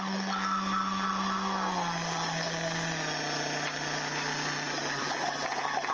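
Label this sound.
stick blender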